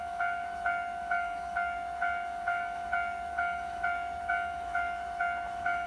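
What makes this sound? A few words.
level crossing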